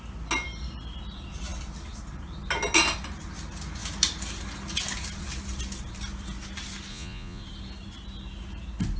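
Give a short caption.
Someone rummaging through a sideboard drawer and the containers on top of it.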